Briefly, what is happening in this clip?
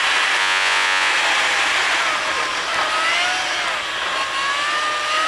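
Car driving on a highway, heard from inside the cabin: a steady hiss of road and wind noise with a whining engine note that rises and falls smoothly as the revs change.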